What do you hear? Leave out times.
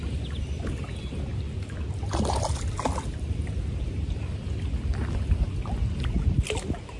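Low wind rumble on the microphone and small waves lapping at a rocky lake shore.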